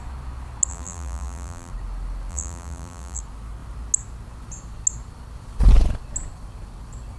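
Northern cardinal giving short, high chip notes, about a dozen scattered through, four of them sharper and louder. About five and a half seconds in, a brief flurry of wingbeats as the cardinal takes off from the birdbath.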